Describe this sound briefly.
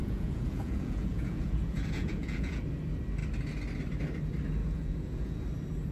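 Freight train rolling past on a curve: a steady, heavy rumble of wheels on rail, with brief high squeals now and then.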